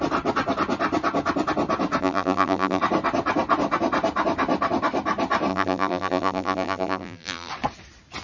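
A scratch-off lottery ticket being scratched with a round coin-like tool: fast, even back-and-forth strokes, about ten a second, scraping the coating off the play area. The scratching stops about six and a half seconds in, followed by faint rustling as the ticket card is handled.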